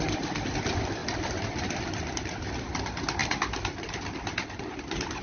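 A flock of domestic pigeons astir: many small clicks and wing flutters over a steady rustle.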